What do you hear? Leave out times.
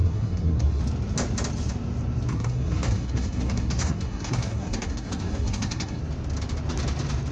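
Ride noise inside a moving bus.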